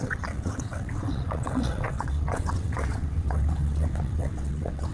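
English bulldog licking and chewing soil: a run of irregular wet smacking and crunching clicks from his mouth in the dirt, with a couple of brief low snorts.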